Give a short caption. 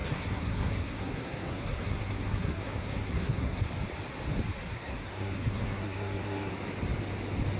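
Steady rushing noise of a heavy rainstorm, rain falling and floodwater running.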